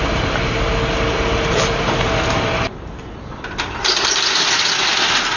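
A low steady rumble, then after a break, the metal slats of a roll-up garage shutter rattling loudly from about three and a half seconds in as it starts to be pulled down.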